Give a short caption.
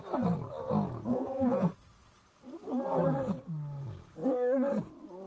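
Male lion roaring to rouse the lionesses for the night's hunt.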